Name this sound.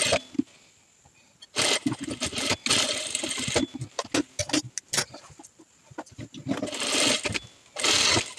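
sewing machine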